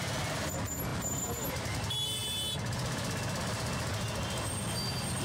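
Dense street traffic heard from an open rickshaw: a loud, steady din of truck and other vehicle engines. A brief high-pitched tone sounds about two seconds in, and a steady low tone begins just before the end.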